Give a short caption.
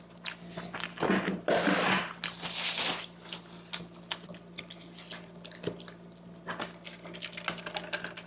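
Close-up mouth sounds of two people chewing soft sauced pasta: wet smacks and clicks at an uneven pace.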